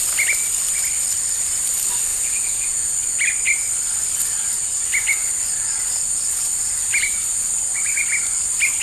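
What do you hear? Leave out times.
Steady high-pitched drone of insects in swamp grass.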